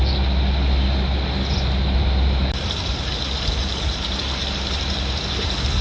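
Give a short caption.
Steady rushing wash of a river in flood, running high and fast.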